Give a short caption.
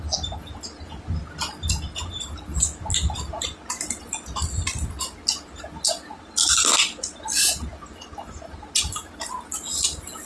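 Close-up eating sounds of rice and chicken eaten by hand.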